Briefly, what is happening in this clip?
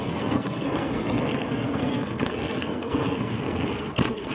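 Inmotion V14 electric unicycle riding fast over a dirt trail: steady tyre and wind noise.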